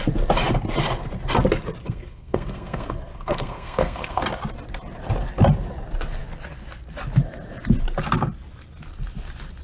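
A 2020 Panini Phoenix football hobby box being opened and its stack of foil card packs slid out and handled, with irregular crinkling and rustling of cardboard and foil and several sharper cracks.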